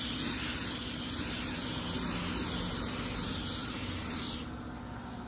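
Gravity-feed air spray gun laying down a first coat of clear coat: a steady hiss of air and atomised paint while the trigger is held, cutting off about a second before the end. A low hum continues underneath.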